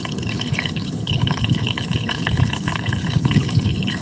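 Used engine oil draining from a car's oil-pan drain hole in a steady stream, splashing and pattering into a plastic drain pan that is already partly full of oil.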